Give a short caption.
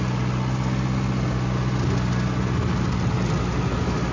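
Tractor engine running steadily under load, driving a rear slasher through thick, dry African love grass.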